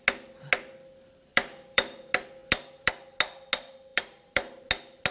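Small hammer tapping an interference-fit hub into place: about fourteen sharp metallic taps, roughly three a second after a short pause about half a second in, with a steady ringing tone carrying between them.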